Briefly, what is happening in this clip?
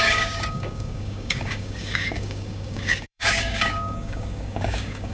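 Spatula stirring and scraping beef fry with coconut pieces around a pan as it sizzles, the beef being roasted dry near its final stage. The strokes come irregularly, several with a short metallic ring.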